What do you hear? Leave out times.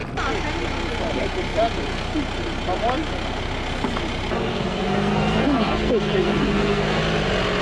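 Indistinct voices over a steadily running vehicle engine, with the sound changing abruptly several times as the footage is cut.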